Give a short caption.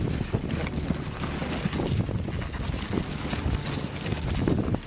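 Wind rumbling on the microphone of a camera riding a moving dog sled, over the rushing noise of the sled travelling across snow.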